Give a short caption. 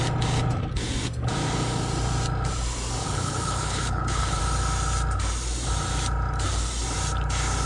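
Airbrush spraying paint: a steady hiss of air that breaks off briefly a dozen or so times as the trigger is let go between passes, over a steady low hum.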